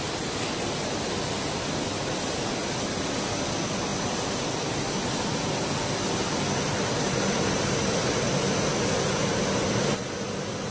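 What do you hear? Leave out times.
QS-DH65 double-head blown film extrusion machine running.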